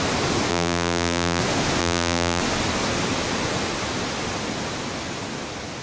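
Steady rush of river water, fading out over the last two seconds or so.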